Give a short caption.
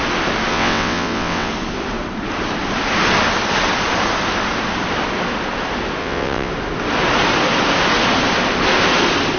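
Hurricane wind and driving rain heard from inside a sailboat's cabin beneath a deck hatch: a steady rushing noise that swells in gusts several times.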